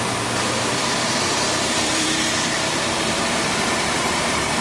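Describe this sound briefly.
Passenger-cabin sound of a LiAZ 5292.22 city bus driving: its diesel engine running with the pitch rising and falling as it pulls away and shifts, over steady road noise.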